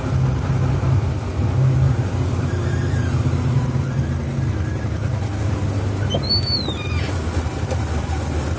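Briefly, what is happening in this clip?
Vehicle engine and road noise heard from inside the cab, a steady low rumble.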